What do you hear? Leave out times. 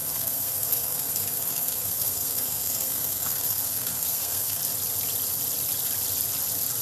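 Shower head spraying fine jets of water steadily into a washbasin, the water splashing on the basin bottom around the drain.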